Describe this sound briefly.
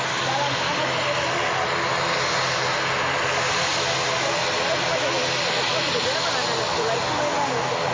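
Engines of a twin-engine airliner droning steadily as the plane comes in to land and rolls along the runway, a constant multi-tone hum. Voices of a watching crowd chatter over it.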